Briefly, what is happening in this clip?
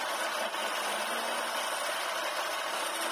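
Wood lathe running while a hand-held turning chisel cuts into a spinning wooden spindle: a steady hiss of wood being shaved away, with no breaks.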